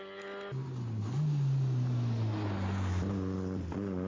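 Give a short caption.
Citroën Saxo rally car's engine revving hard, its pitch climbing and dropping again and again through gear changes and lifts for corners. It is heard over several passes, with sudden jumps from one to the next.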